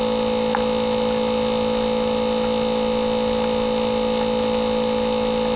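Steady electrical hum made of several constant tones, with one faint click just under a second in.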